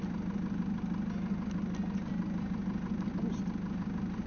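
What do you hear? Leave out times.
A vehicle's engine idling with a steady low hum.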